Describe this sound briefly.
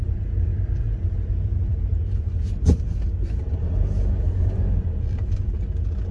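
Steady low road and engine rumble inside a car's cabin while driving slowly.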